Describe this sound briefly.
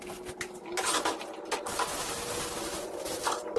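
Housework handling noises: scattered clicks and knocks.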